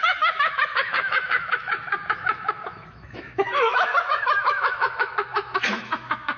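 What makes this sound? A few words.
laughter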